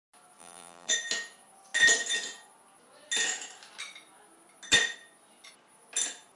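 Ice cubes dropped one at a time into an empty glass tumbler, clinking against the glass and each other: about six sharp clinks, each ringing briefly.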